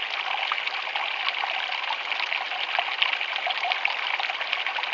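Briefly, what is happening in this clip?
A thin stream of water pouring off a rock bank and splashing steadily into a shallow creek pool, with the creek trickling over stones around it.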